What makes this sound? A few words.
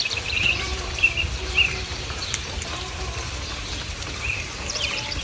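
birds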